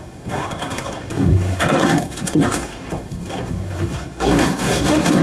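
Felt-tip marker drawing a line on the rough, rusty steel of a front grill panel, with hands rubbing and brushing over the metal: faint scratching and rubbing on and off, with a couple of small clicks.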